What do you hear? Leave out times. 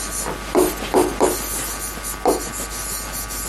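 Pen writing on a board: short scratchy strokes in small groups with brief pauses between, as handwritten characters are put down.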